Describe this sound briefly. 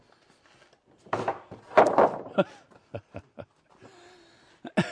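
2x6 framing lumber being carried and laid onto sawhorses and into a wall frame.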